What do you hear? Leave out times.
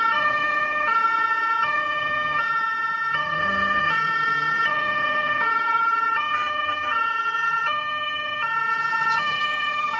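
Several German two-tone emergency sirens (Martinshorn) from a convoy of fire engines sound at once, out of step with each other, each alternating high and low tones, with truck engines passing underneath.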